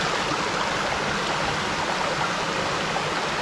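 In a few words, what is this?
stream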